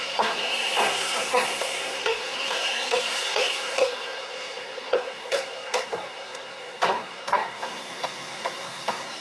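Hammers driving nails into wood framing: irregular sharp blows, roughly one or two a second, each with a short ring, over a steady background hiss.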